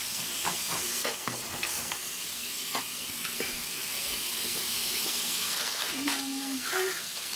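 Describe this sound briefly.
Kitchen tap running steadily into the sink, a continuous hiss of water as a pot is rinsed out, with a few small knocks and clicks of handling on top.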